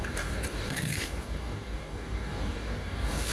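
Short rustling scrapes of cardboard packaging being worked with a utility knife, the loudest about half a second in and another near the end.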